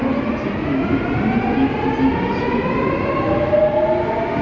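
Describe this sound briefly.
Electric subway train pulling away from the platform: its motor whine rises steadily in pitch as it gathers speed, over a constant rumble of the wheels.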